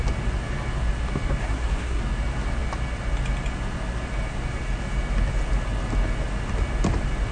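Steady low hum and hiss of room and microphone background, with a few sparse, faint clicks of a computer mouse, the clearest near the end.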